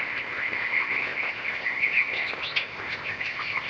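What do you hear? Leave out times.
A flock of caged quail chirping, a dense, unbroken chatter of many short calls.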